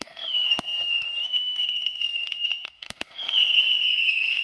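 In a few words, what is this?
firework cake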